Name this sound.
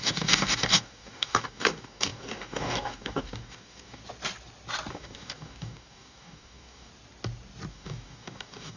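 toothbrush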